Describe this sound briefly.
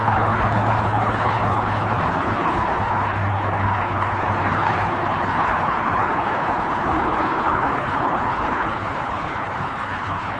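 Electric passenger trains running on the main line.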